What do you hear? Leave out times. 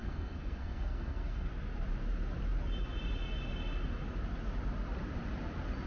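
City street traffic noise.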